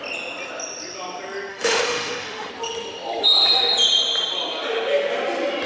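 Basketball sneakers squeaking on a hardwood gym floor in many short, high squeals, with one sharp ball bounce about one and a half seconds in, echoing in the gym.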